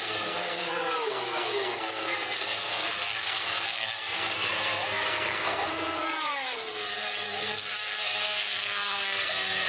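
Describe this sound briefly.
Several racing motorcycles passing at speed one after another. Their high engine notes repeatedly fall in pitch and jump back up as the riders brake and shift down.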